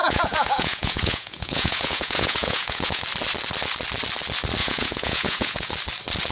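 Consumer ground fireworks going off: a dense, continuous run of rapid crackling pops over the steady hiss of a spark fountain, easing off briefly about one and a half seconds in and again near the end.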